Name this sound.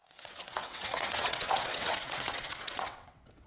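rustling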